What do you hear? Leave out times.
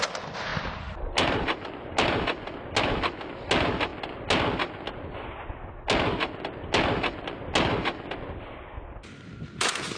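Vulkan-M bullpup Kalashnikov rifle in 5.45 firing.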